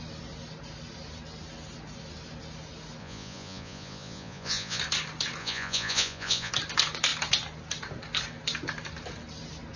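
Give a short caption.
Aerosol spray-paint can hissing in many short spurts as paint is sprayed onto the wooden cabinet rails.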